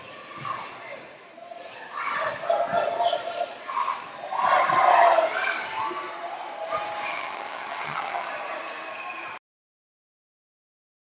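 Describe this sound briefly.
Basketball game sound.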